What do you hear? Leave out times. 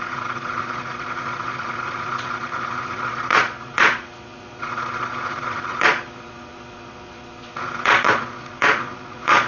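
A water-filled CRT electron gun under AC mains voltage hums steadily as current flows through the water, broken by about a dozen sharp pops and bangs.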